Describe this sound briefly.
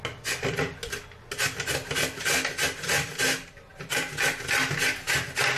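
Peeled raw papaya being grated by hand on a flat plastic grater.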